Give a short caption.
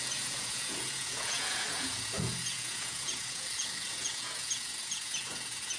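Bicycle rear wheel spinning on an Elite indoor roller trainer.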